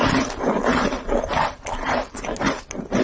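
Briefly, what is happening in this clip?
Close-up eating of a chocolate cookie topped with roasted marshmallow: crunchy bites and chewing in a dense stream of quick clicks.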